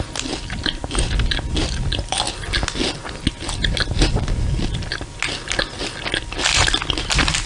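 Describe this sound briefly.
A mouthful of Rice Krispie treat being chewed right at the microphone, with many short crackles and mouth clicks throughout.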